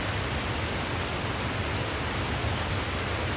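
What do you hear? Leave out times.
Waterfall water rushing steadily over rock, a loud, even roar with a deep rumble.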